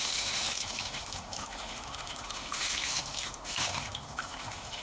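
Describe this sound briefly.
Water poured into a cooking pot over pieces of raw catfish and seasoning, splashing and trickling in uneven surges.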